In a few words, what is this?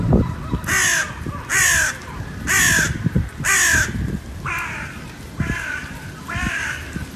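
bird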